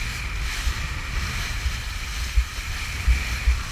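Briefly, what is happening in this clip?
Kiteboard planing across choppy water: a steady hiss of spray and water rushing past the board, under gusting wind that rumbles on the microphone.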